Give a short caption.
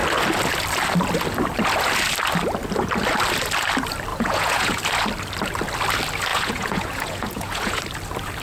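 Oars or a paddle working an inflatable boat through water.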